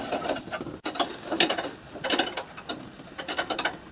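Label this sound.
spanner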